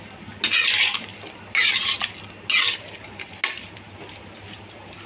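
Metal ladle scraping and stirring through thick chickpea curry in an iron kadhai: three scraping strokes about a second apart, then a short clink of metal on metal.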